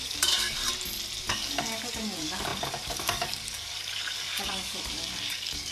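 Rolled pork loin sizzling in its pan juices in a stainless steel pan on a gas burner, with a steady frying hiss. A spoon and fork click and scrape against the pan a few times as the roast is turned over.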